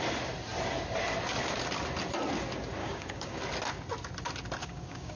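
Blister-packed Hot Wheels cars being flipped through on store peg hooks: cardboard-and-plastic packs clacking and rustling against each other, with a sharper knock about two seconds in.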